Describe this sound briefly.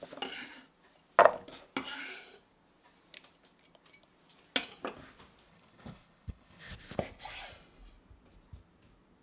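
Chef's knife slicing carrot, tomato and red onion on a wooden cutting board.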